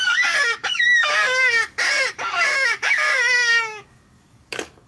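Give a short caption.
Fawn-in-distress predator call being blown by mouth: a run of about seven loud, high, wailing bleats, the last one longest and falling in pitch.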